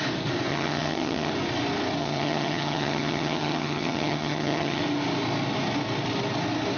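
Amplified pocket calculator pushed into a spinning electric fan, the fan chattering against it in a loud, steady wall of dense rattling noise.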